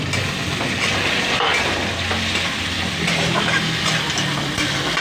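Chopped green chillies and capsicum sizzling in hot oil in a metal kadhai, stirred with a metal spatula that scrapes and clicks against the pan a few times.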